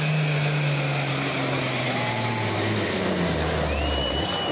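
Diesel semi truck pulling a weight-transfer sled, its engine running hard under load and then dropping in pitch about three seconds in. Near the end a high whistle rises and holds, over crowd voices.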